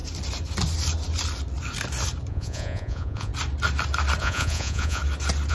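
Small kitchen knife cutting through a raw apple: faint, irregular scratchy rubbing and scraping strokes as the blade works through the skin and flesh, over a low steady hum.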